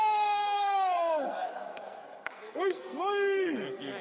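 Men shouting and whooping: one long, held "yeah" that drops in pitch as it ends, then two shorter whoops near the end. A couple of sharp knocks sound in between.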